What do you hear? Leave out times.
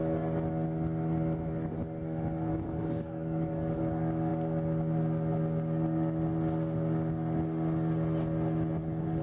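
A motorboat's engine running steadily under way, heard from on board: an even, unchanging drone with a fixed pitch.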